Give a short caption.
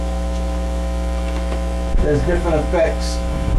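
Steady electrical mains hum with a buzz of many fixed tones.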